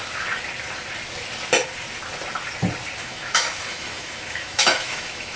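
Greens frying in a pot with a steady sizzle, stirred with a utensil that knocks against the pot roughly once a second.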